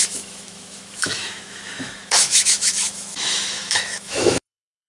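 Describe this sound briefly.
Rubbing and handling noise close to the microphone as clothing and fingers brush the camera, with sharp clicks and quick runs of ticks over a faint steady hum.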